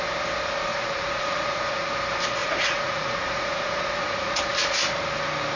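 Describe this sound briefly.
Light clicks and taps from hands turning the upper wheel of a Craftsman 103-24250 bandsaw and touching its blade while checking the blade's tracking, over a steady background hum.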